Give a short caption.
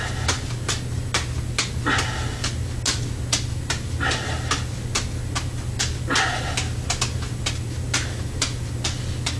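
Two juggling balls being caught and thrown in one hand.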